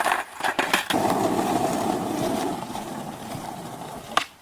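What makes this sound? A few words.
skateboard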